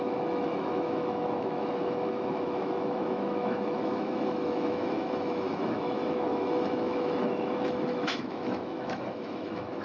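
Stadler GTW 2/6 railcar running along the track, heard from inside the cab: a steady running hum with a constant drone. About eight seconds in there is one sharp click, then a few fainter clicks.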